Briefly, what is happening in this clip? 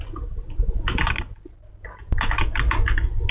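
Typing on a computer keyboard: rapid keystroke clicks in several short bursts with pauses between.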